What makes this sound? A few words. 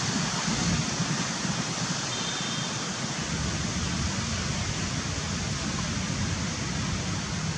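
ambient noise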